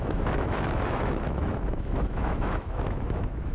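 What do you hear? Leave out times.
Wind buffeting the microphone of a helmet-mounted GoPro as a mountain bike descends a loose dirt trail, with tyres crunching over the dirt and the bike rattling over bumps. The low rumble is steady.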